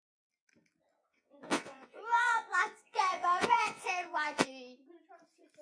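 A child's high voice, wavering and singing-like with no clear words, starting about one and a half seconds in and lasting about three seconds, with a few sharp knocks mixed in.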